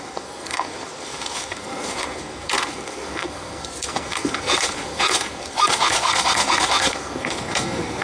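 Airsoft guns firing: scattered single shots, then a rapid burst of shots lasting about a second and a half.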